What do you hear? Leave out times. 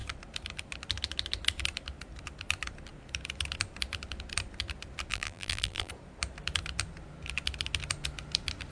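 Continuous fast typing on a Corne split keyboard fitted with lubed Polar Holy Panda tactile switches in an acrylic sandwich-mount case, with PBT OEM-profile keycaps: a dense, uneven stream of keystroke clacks.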